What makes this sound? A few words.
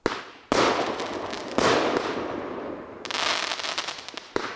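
fireworks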